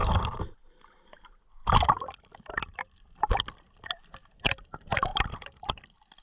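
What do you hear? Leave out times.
Water gurgling and sloshing close around a camera held in the water, with irregular louder surges and many scattered sharp clicks.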